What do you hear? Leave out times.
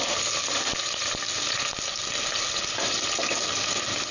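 Chopped onion and garlic sizzling steadily in hot oil in a stainless steel pot as they are sautéed.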